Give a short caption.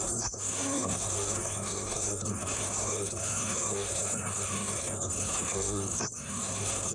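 Steel twist drill bit held in a Tormek DBS-22 jig being ground on the turning stone of a Tormek water-cooled grinder, cutting its secondary point facets: a gritty scraping hiss over the machine's steady hum, with a few light knocks.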